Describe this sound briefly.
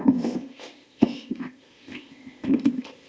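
Oily, chilli-coated raw mango pickle pieces being pushed by hand off a steel plate into a plastic container, with irregular clunks and scrapes from the steel plate.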